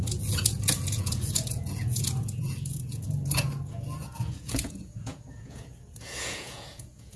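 Scraping and clicking of a 40-watt incandescent bulb's metal screw base being twisted out of its ceiling lamp socket, a run of short irregular clicks over low handling rumble.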